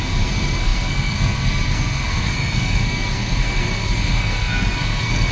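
Motorcycle engines idling in a steady low rumble, picked up by a camera mounted on one of the bikes.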